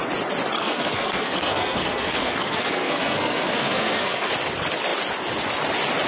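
Sea surf rushing and splashing in the shallows, a loud steady wash of water noise as waves break around the wading dog.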